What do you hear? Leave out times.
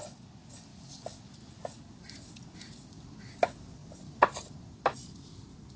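Knife chopping on a wooden cutting board: scattered sharp knocks at an uneven pace.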